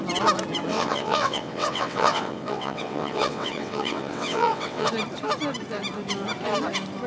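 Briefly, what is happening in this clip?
A flock of Canada geese honking, many short calls following one another closely and overlapping.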